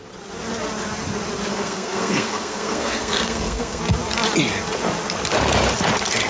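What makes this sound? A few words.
fly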